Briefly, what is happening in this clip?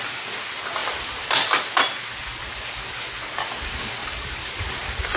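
Machete blows chopping into bamboo.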